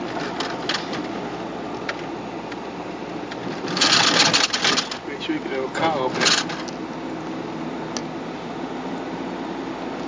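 Steady engine and road noise inside a moving car's cabin, with a short burst of unclear voices from people in the car about four seconds in and another brief voice about two seconds later.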